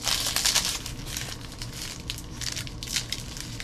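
The wrapper of a basketball trading-card pack crinkling as it is torn open and handled. There is a stronger rustle about half a second in, then scattered short crackles.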